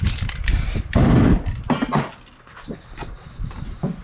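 Aerosol spray-paint can hissing in short bursts, the loudest and longest about a second in, followed by a few sharp clicks and knocks from the can being handled.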